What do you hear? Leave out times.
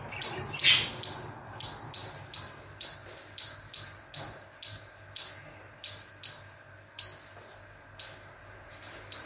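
Male Mantella baroni (Baron's mantella) frogs giving their advertisement calls.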